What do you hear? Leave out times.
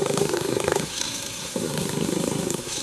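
A cat purring faintly.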